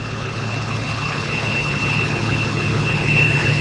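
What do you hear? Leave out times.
Lifted pickup truck driving slowly past: low engine rumble with a steady high-pitched whistle.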